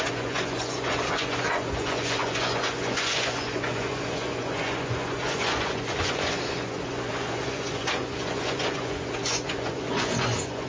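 Room tone: a steady low hum with scattered soft rustles and small clicks.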